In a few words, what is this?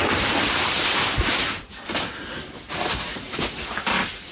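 plastic sheet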